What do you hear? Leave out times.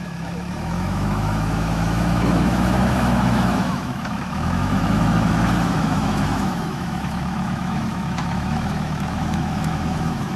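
Diesel engine of a JCB 3DX backhoe loader running under load as the machine pushes soil and bamboo with its front bucket. The engine pitch rises and falls in slow swells as it is revved.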